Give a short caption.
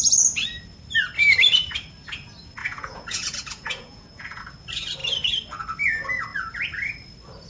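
White-rumped shama singing: a varied run of loud whistled phrases and sharp calls.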